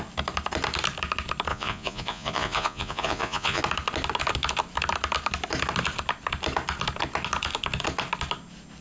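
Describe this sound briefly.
Typing on a Royal Kludge RK100 mechanical keyboard fitted with hand-lubed Gateron Red linear switches and stabilizers greased with dielectric grease: a dense, continuous run of keystrokes broken by a few short pauses.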